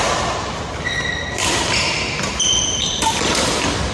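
Badminton rally: sharp cracks of rackets striking the shuttlecock, a second and a half or so apart, each followed by a short echo in a large hall. Brief high squeaks of shoes on the court floor come between the hits.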